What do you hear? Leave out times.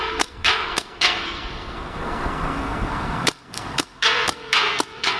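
Paintball markers firing strings of sharp shots.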